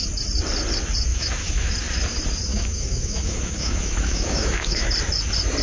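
Night insects chirping: crickets in quick pulsed trains of about five or six chirps a second, which pause and start again, over a steady high-pitched insect drone.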